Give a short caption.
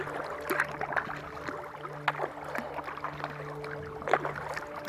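Kayak paddle strokes on calm water: the blades dipping and pulling, with water splashing and dripping in an uneven patter of small sharp splashes.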